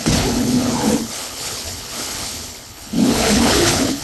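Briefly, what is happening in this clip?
Thin plastic masking film being pulled down off the cabinets and bunched up by hand, crinkling and rustling in swells.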